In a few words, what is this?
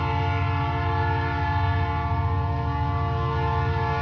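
train horn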